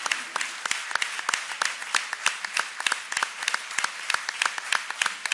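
A large audience applauding, the clapping in unison at a steady beat of about three claps a second.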